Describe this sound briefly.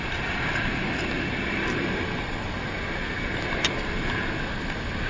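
Shallow salt water sloshing and splashing while a small hooked fish is fought in and lifted out of the water.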